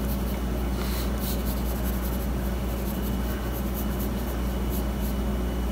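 Wooden graphite pencil sketching on paper: faint, intermittent scratching strokes over a low steady hum.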